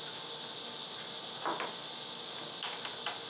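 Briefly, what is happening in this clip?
Scattered clicks and knocks of parts and hand tools being handled on an engine as a coil-on-plug ignition coil is unplugged and removed, over a steady hiss.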